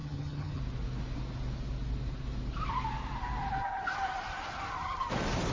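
A motor vehicle running with a steady low hum. About two and a half seconds in comes a high skidding screech that slides down in pitch, and near the end a loud burst of noise.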